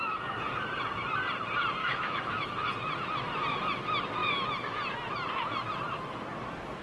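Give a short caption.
A flock of birds calling.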